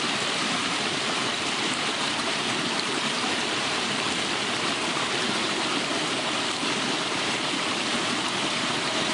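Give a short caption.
Water rushing steadily through a woven bamboo fish trap in a narrow channel, a continuous splashing flow.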